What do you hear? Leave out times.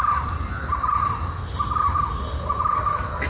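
Outdoor insect and bird ambience.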